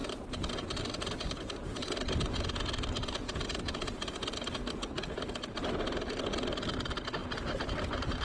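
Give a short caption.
Mountain bike rolling over a trail.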